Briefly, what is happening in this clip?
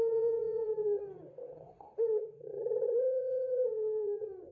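Puter pelung, a long-voiced domestic ringneck dove, cooing in long drawn-out held notes.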